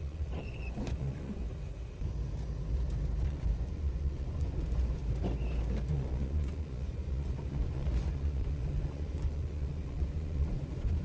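Car cabin noise while driving on wet streets: a steady low rumble of the engine and tyres, with a few faint ticks.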